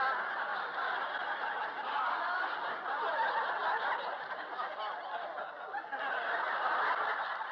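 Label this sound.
audience laughter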